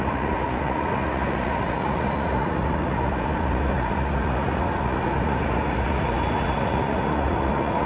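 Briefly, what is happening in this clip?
Jet airliner engines running.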